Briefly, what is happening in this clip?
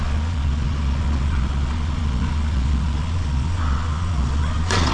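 Tennis ball struck by rackets in a rally.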